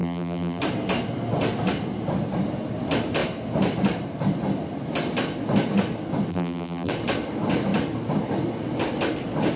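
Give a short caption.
Hankyu 9300 series electric train pulling out and picking up speed past the platform: its motor whine rises in pitch as it starts, and the wheels clatter over rail joints as the cars pass.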